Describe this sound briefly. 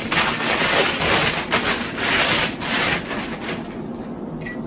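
Plastic wrapping rustling and crinkling as it is pulled off a folded tripod light stand.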